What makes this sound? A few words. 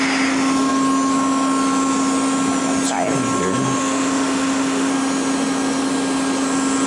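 laser machine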